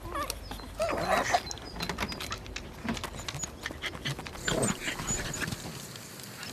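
Pug dogs' breathing and small vocal sounds, mixed with many small sharp clicks. There are louder patches about a second in and again around five seconds.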